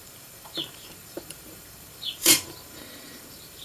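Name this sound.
screwdriver bit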